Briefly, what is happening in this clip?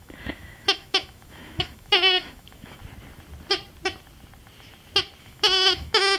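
Green plush squeaky toy being bitten by a puppy, its squeaker giving short squeaks in irregular groups, some brief and a few drawn out and wavering.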